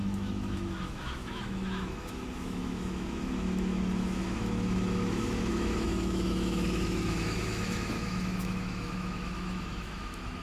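A double-decker bus's engine running as it drives past close by. It swells to its loudest about five and a half seconds in as the bus passes, then fades as the bus moves off.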